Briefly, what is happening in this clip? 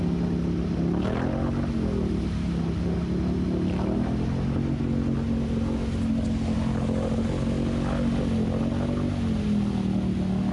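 ATV engine held at high revs while the quad is stuck in deep mud with its wheels spinning; the revs dip and climb again several times.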